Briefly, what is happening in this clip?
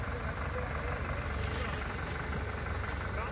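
Farm tractors' diesel engines running at low revs in a convoy, a steady low rumble, with indistinct voices mixed in.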